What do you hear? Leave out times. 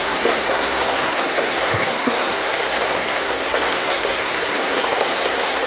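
Running water, steady and even, with small scattered splashes.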